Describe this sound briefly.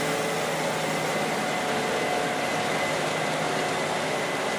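Combine harvester running steadily while harvesting dry standing corn, with its engine and threshing machinery making a continuous noise.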